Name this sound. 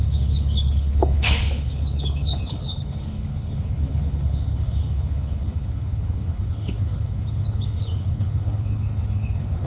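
bird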